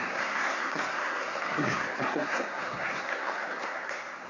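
Congregation applauding, a steady wash of clapping that gradually fades away.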